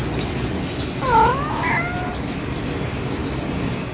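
A kitten mewing: one short call a little over a second in that dips and then rises in pitch, followed by a fainter, shorter call.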